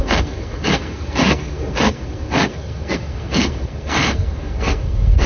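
Jaguar sniffing at a person's hand: about ten short, sharp sniffs, roughly two a second, as he takes in a scent that leads into his flehmen response.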